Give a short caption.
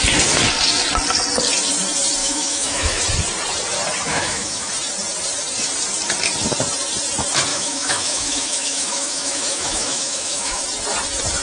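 Water running steadily with a hiss, with a faint steady hum beneath it and a few short sharp clicks.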